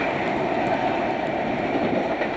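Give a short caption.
HST (InterCity 125) diesel train with a Class 43 power car approaching and passing along the platform.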